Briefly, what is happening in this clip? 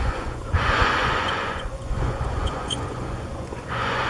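A person breathing close to the microphone.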